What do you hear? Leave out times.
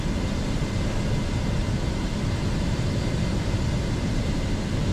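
Steady in-flight cabin noise in the cockpit of a Gulfstream G650 business jet, airflow and engine noise heaviest in the low end, with a couple of faint steady tones above it.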